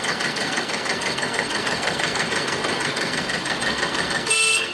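Two-cylinder diesel engine of a 2001 TAFE 25 DI tractor idling with a steady, even pulse, heard close to the bonnet and exhaust stack. Near the end a brief, loud tone sounds over it.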